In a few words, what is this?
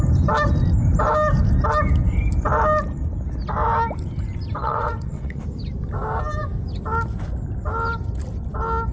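goose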